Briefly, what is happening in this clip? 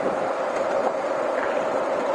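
Skateboard wheels rolling steadily on an asphalt path, a continuous grinding roll.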